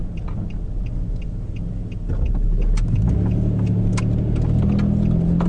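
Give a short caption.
Nissan Frontier V6 running through a cheap aftermarket catback exhaust and catalytic converters, heard from inside the cab while driving.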